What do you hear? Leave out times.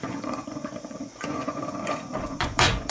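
Food frying in a pan on a gas stove, with repeated scrapes and clicks of a utensil against the pan over a steady hum.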